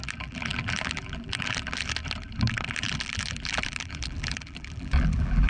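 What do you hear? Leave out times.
Wind-driven rain hitting the camera's housing as dense, irregular taps, over wind rumbling on the microphone.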